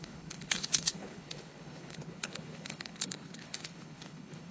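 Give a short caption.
Yerba mate leaves crackling and popping in a campfire's flames as the branches are scorched (sapeco) to break the leaf cuticle: irregular sharp snaps over a faint fire hiss.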